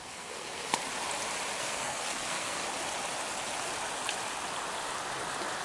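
Creek water running over rocks: a faint, steady rush that swells in over the first second and then holds even. A faint click about a second in.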